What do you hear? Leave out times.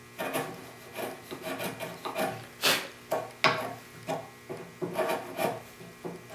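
Sharp wood chisel paring a Sipo (African mahogany) tenon by hand: an irregular run of short scraping strokes as thin shavings come off, with a few louder strokes among them.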